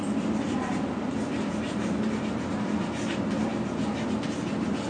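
Chalk writing on a blackboard: short, irregular strokes and taps of the chalk against the board, over a steady low hum.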